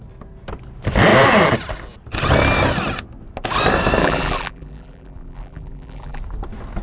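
DeWalt cordless drill/driver run in three bursts of about a second each, its motor whine rising and settling in each, backing out the bolts that hold the car's underbody cover.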